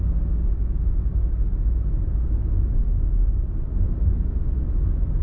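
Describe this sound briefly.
Car driving: a steady low rumble of engine, tyres and wind.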